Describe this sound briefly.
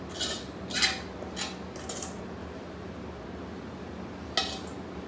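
Utensil scraping and clinking against the inside of a black wok as chicken pickle is scraped out into a plastic jar.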